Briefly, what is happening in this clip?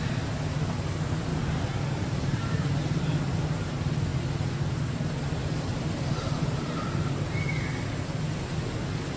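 A steady low rumble like motor-vehicle traffic.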